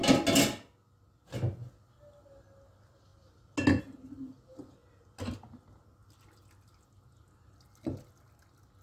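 Stainless-steel cooking bowl clattering against the stove and its lid, a burst of metal clanks lasting about a second, then single knocks every couple of seconds as the hot bowl is handled and set down.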